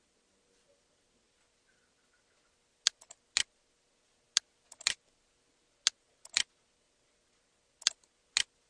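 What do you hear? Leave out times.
Computer mouse button clicking.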